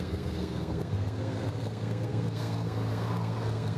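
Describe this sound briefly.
Several demolition derby minivan engines running together in a steady low rumble.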